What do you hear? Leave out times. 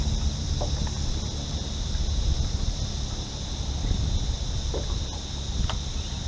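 Steady, high-pitched insect chorus, with a low rumble of wind on the microphone underneath and a few faint clicks.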